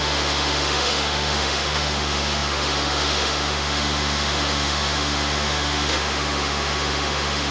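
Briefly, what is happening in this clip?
Kubota B2601 compact tractor's three-cylinder diesel engine running steadily while its grapple bucket lifts and carries a heavy log.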